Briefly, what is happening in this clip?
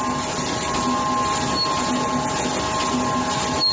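LC-416T full-servo rotary tube screen printing machine running.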